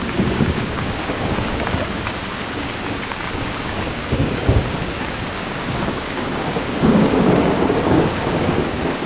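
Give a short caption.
Steady rain with thunder rumbling over it.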